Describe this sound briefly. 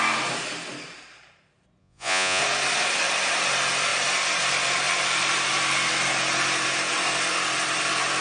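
Cordless jigsaw cutting through a shelf board, its blade running steadily.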